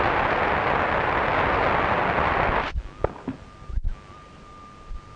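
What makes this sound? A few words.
crowd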